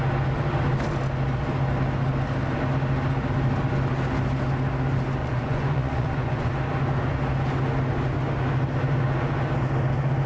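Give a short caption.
British Rail Class 55 Deltic's Napier Deltic two-stroke diesel engines running steadily, heard from inside the cab as the locomotive moves slowly, a steady low drone with no break.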